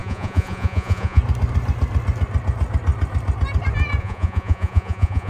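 Engine of the water pump draining the pond, running steadily with an even low beat of about six to seven pulses a second.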